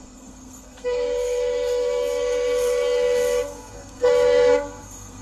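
Horn of an approaching WDP4D diesel locomotive: one long blast of about two and a half seconds, then a short blast of the same single tone about half a second later.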